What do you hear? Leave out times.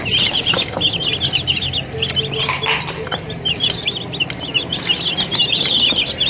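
A flock of day-old white broiler chicks peeping continuously, with many short, high cheeps overlapping.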